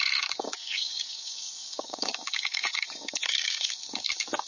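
Onions and peppers sautéing in olive oil in a stainless saucepan: a faint sizzle with scattered small crackles and pops.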